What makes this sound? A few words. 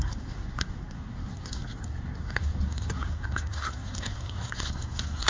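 water splashing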